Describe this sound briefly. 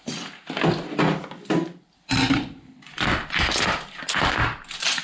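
White plastic cable trunking being prised and ripped off a plastered wall by hand. It gives a run of irregular cracks, snaps and scraping knocks as the plastic and the plaster holding it break away.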